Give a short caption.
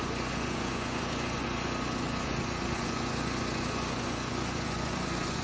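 Toro TimeMaster lawn mower's Briggs & Stratton engine being started.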